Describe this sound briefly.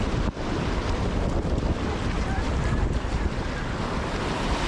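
Rushing whitewater around a sit-on-top kayak being paddled through a rapid: a steady, loud churning, with wind and water noise on the camera's microphone.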